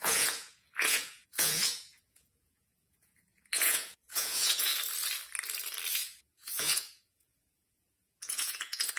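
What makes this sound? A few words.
slime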